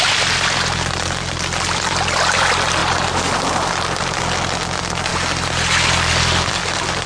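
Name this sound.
waves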